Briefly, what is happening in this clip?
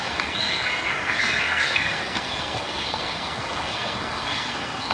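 Several wild forest birds chirping and calling faintly.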